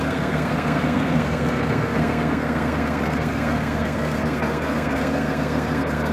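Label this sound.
tractor engine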